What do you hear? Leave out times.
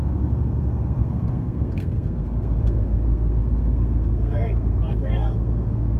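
Semi-truck driving on the highway, heard from inside the cab: a loud, steady low rumble of engine and road noise.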